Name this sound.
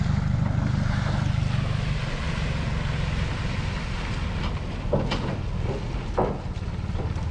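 engine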